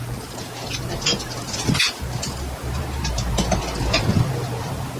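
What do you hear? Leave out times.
Scattered clicks and light metal knocks as the parts of a cast iron treadle sewing machine base and hand tools are handled and fitted together.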